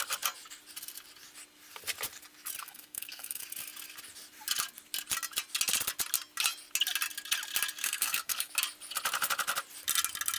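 Ratchet spanner clicking in rapid bursts with light metallic clinks as the bolts fixing the bandsaw table to its tilting trunnion are tightened.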